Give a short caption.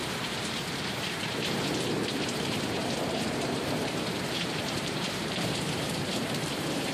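Heavy thunderstorm downpour: rain falling hard and steadily, a dense hiss of drops on surfaces.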